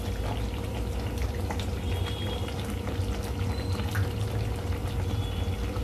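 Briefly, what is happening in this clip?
Thick chicken curry sizzling and simmering in a kadai over a low steady rumble.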